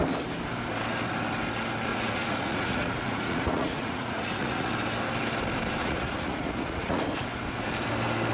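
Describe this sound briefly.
The engine of a 12,000 lb guillotine pavement breaker running steadily.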